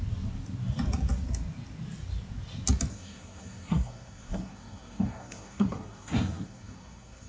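Scattered clicks of a computer keyboard and mouse: about a dozen irregular, separate keystrokes and clicks.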